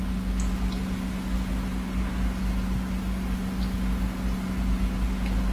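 Thin strands of gram-flour sev sizzling steadily as they deep-fry in hot oil in a kadai, over a steady low hum. A few faint ticks come from the utensil against the pan.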